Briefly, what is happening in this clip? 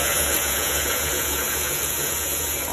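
Cordless drill driving a 5 mm hex bit, backing out the two bolts that hold a car's taillight.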